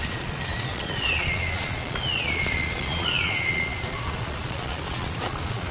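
Three high whistled animal calls in a row, each sliding down in pitch and then briefly holding, over the faint rustle and snap of leaves and branches as monkeys climb through a tree.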